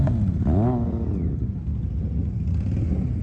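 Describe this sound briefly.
Superbike engine revved in sharp throttle blips over a low rumbling idle.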